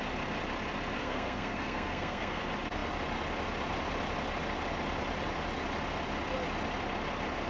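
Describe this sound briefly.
Heavy diesel engine running steadily.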